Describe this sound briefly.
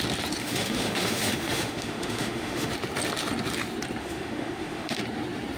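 Fingers snapping and crumbling hard, crunchy lumps of roasted nakumat and rummaging among them in a woven plastic sack.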